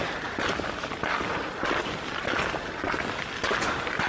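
A hiker's footsteps on a gravel walking track: about six even steps, roughly one every 0.6 seconds.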